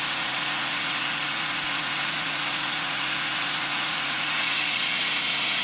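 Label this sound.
motor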